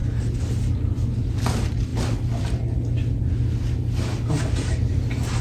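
Hands and a cloth rubbed firmly along the bare shin in a deep-tissue massage of the tibialis anterior: soft, irregular swishing strokes over a steady low hum.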